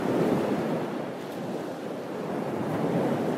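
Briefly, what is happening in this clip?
Small waves washing up onto a sand and pebble beach, the surf swelling and easing in slow surges.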